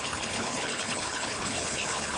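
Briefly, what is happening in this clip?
Metal lathe running with a cutting tool turning the face of a cast tractor differential case: a steady machining grind with a thin high whine over it.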